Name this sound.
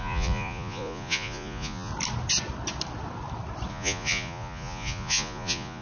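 crutches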